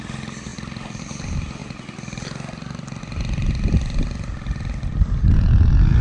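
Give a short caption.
A motor engine running, its pitch dipping and climbing back several times as it revs.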